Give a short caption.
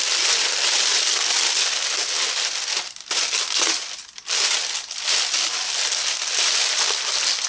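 Clear plastic packaging bag crinkling almost without pause as hands pull it open and handle it.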